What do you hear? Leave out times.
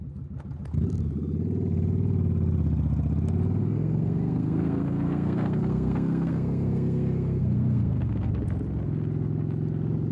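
Cruiser motorcycle engine pulling away under throttle.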